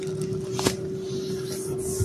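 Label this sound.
kittens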